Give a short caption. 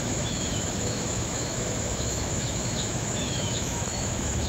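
Insects trilling.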